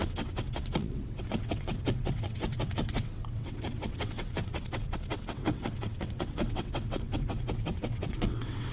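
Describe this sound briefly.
Felting needle stabbing repeatedly into wool, fixing a white wool eye onto a needle-felted figure.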